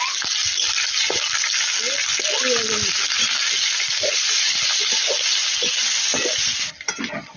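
Sliced onions sizzling in hot oil in a metal kadai, with a metal spatula scraping and knocking against the pan as they are stirred. The sizzle cuts off abruptly near the end.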